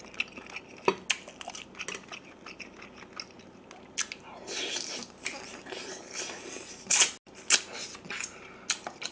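Close-miked biting and chewing of soy-braised pork back rib meat: wet mouth sounds with many short sharp clicks, and a louder sharp sound about seven seconds in.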